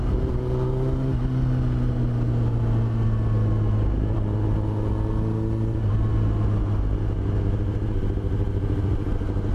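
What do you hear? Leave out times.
Kawasaki ZX-10R's inline-four engine through an Akrapovic full-system exhaust, running at steady mid revs.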